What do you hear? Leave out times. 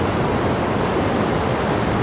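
A river rushing over rocks and small rapids: a steady, even rush of water.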